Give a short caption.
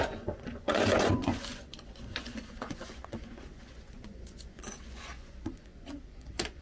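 Domestic sewing machine stitching in three short runs, basting the pleats of clear vinyl near the edge. A brief, louder noise follows each run.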